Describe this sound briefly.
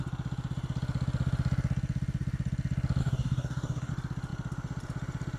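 Kohler Command engine on a Norwood LM29 band sawmill idling steadily, warming up after a cold start without priming.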